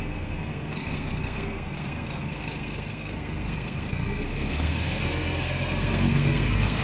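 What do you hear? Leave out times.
Interior sound of a Scania N230UD Omnidekka double-decker bus under way, heard from a passenger seat: its five-cylinder diesel engine running with steady road and tyre noise.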